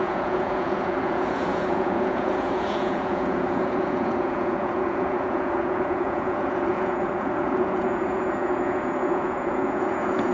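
Czech Railways class 380 (Škoda 109E) electric locomotive approaching with its passenger train at low speed: a steady running hum over a rushing noise, with a couple of light clicks near the end.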